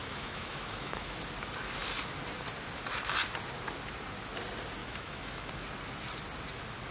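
A steady high insect whine over faint hiss, with a few short knocks and scrapes from a steel cleaver and hands handling a raw salmon fillet on a wooden cutting board.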